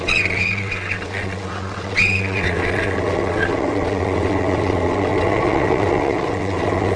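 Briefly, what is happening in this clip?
A car engine running steadily as the car drives slowly and pulls up.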